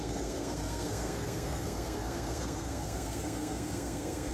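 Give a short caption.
A field of dirt late model race cars' V8 engines running at racing speed around a clay oval, a loud, steady din of several engines at once.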